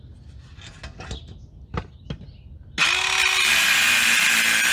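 Cheap battery-powered compact circular saw starting suddenly about three seconds in and cutting through a 2x4, running loud and steady. Before it, a few light knocks and clicks.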